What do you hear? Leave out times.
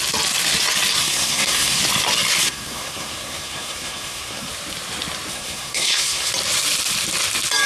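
Sliced onions frying in hot oil in a steel wok, sizzling, while a metal spatula stirs them and clicks and scrapes against the pan.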